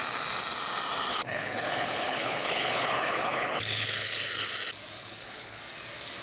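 Aerosol can of shaving foam spraying into a bowl: a continuous hiss that changes abruptly in level a few times and drops to a softer hiss about four and a half seconds in.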